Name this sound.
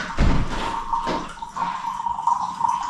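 pouring liquid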